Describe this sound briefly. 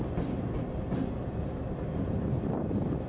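Freight train rolling slowly through a yard during shunting, its wheels giving a steady rumble on the rails.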